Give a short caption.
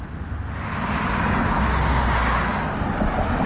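A car driving past on a road.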